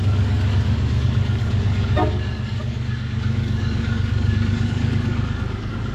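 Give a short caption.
MBTA HSP-46 diesel locomotive and its bilevel coaches pulling away: a heavy low engine hum that fades steadily as the train recedes.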